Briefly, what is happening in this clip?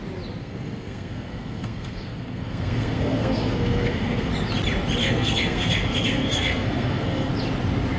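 Small birds chirping in quick runs over a steady low hum of city and harbour ambience.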